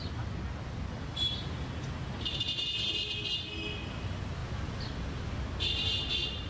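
Street traffic noise: a steady low rumble with high-pitched vehicle horns tooting several times, briefly about a second in, for about a second near two and a half seconds in, and again around five and a half seconds in.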